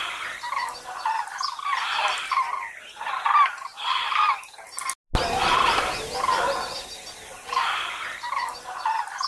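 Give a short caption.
A flock of common cranes calling in flight: many overlapping calls, one after another.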